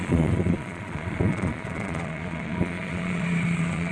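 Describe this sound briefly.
Ride in an open-sided electric rickshaw on a paved road.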